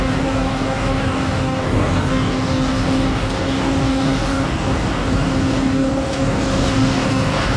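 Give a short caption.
Claas Jaguar 940 self-propelled forage harvester chopping maize, with a tractor and silage trailer running alongside: a loud, steady machine drone and whine.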